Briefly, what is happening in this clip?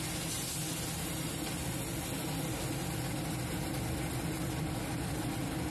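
Hot wok sizzling and hissing as coconut milk hits fried stingray pieces, gradually easing.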